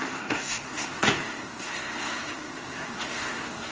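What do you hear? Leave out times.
Large paintings on canvas being handled and swapped: a few knocks and short scraping rustles as one canvas is lifted away and another set down.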